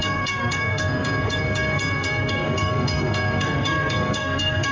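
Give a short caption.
Western-Cullen-Hayes first-generation crossing bell ringing with steady, regular strikes as an Amtrak Vermonter passenger train rolls through the crossing.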